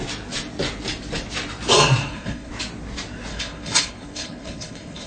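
A dog's claws tapping on a hard floor as it prances about excitedly, about three clicks a second, with one louder brief sound about one and a half seconds in.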